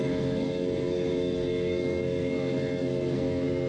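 Boeing 717's rear-mounted Rolls-Royce BR715 turbofan engines heard from inside the rear cabin, a steady whine with several held tones over a low rumble as the aircraft rolls along the runway.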